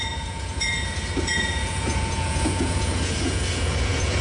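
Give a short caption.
Amtrak GE P42DC Genesis diesel locomotives passing close at a grade crossing.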